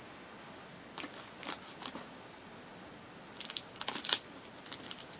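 Paper trash crinkling and tearing as a cat tugs a printed wrapper out of a plastic wastebasket with its teeth. It comes in a few short rustles, loudest about four seconds in.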